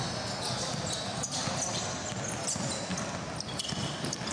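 Basketball dribbled on a gym court, the bounces echoing over a steady hubbub of voices in a large hall.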